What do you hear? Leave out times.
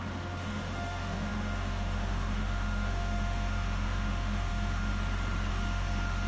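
Class 175 diesel multiple unit running with a steady low engine drone.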